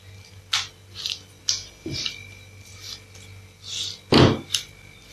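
Stone roller and hands working a flat grinding stone as green leaves are ground into a wet paste: faint scattered scrapes and clicks, with one louder knock about four seconds in.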